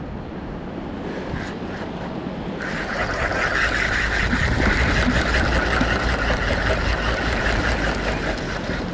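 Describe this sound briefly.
Spinning reel being cranked to retrieve a lure.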